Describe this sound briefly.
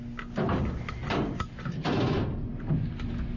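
Footsteps on the ship's steel deck and gratings.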